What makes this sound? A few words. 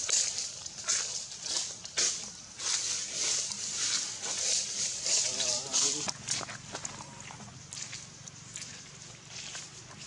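rustling leaves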